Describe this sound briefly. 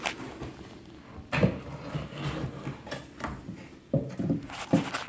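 Old wooden sash window being worked in its frame: irregular wooden knocks and scraping as the re-hung sash slides and bumps against the jamb.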